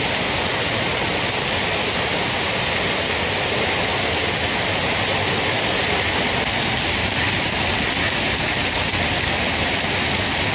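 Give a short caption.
Heavy rain falling steadily on paved ground: an even, unbroken hiss of drops and splashing.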